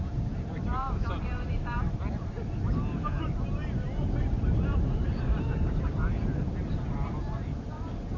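English Electric Canberra taxiing, its Rolls-Royce Avon jet engines giving a steady low rumble that builds a little from about half a second in. Voices of onlookers chatter over it.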